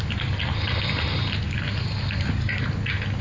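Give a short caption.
Two cats eating wet food from white dishes: faint chewing and licking clicks, many small ones, over a steady low hum.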